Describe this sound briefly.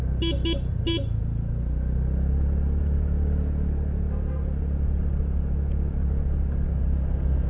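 Steady low rumble of a motorcycle on the road.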